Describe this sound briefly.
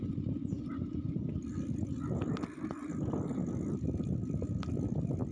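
Steady low rumble of a moving vehicle riding over a rough road, mixed with wind buffeting the microphone, holding at an even level throughout.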